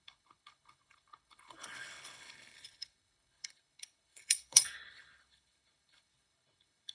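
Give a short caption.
Small metal clicks, taps and clinks of folding-knife parts and tools being handled during disassembly.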